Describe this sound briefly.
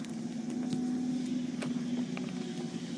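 Electrical tape being pulled off the roll and wrapped tightly around a wire, with scattered small crackles and clicks from the tape and the handled wire. A steady low hum runs underneath.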